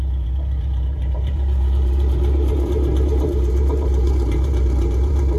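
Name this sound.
car engine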